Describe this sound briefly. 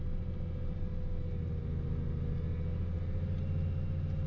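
Engine of a snow-plowing machine running under load, its pitch rising and falling as it speeds up and slows.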